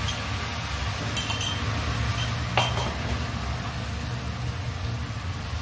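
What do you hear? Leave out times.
Metal spoon stirring and scraping chopped vegetables around a metal wok, with about a dozen short clinks against the pan, over a steady sizzle of the vegetables frying in milk and water.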